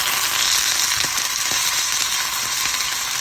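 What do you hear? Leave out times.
Chicken breast frying in hot oil in a nonstick pan, sizzling and spattering.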